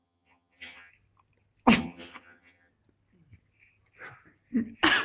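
Sudden explosive bursts of breath and voice from a person: a loud one about one and a half seconds in and another near the end, with a smaller one about half a second in and short puffs between.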